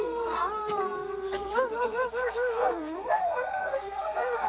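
Dog howling: one long note that slides slowly down in pitch, then breaks into wavering, warbling notes that rise and fall.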